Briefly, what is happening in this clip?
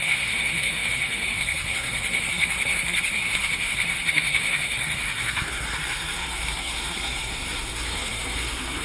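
Helicopter engine and rotor heard from inside the cockpit in flight.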